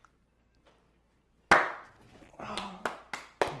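A sudden loud burst a little under two seconds in, then a quick run of sharp hand claps mixed with laughter toward the end.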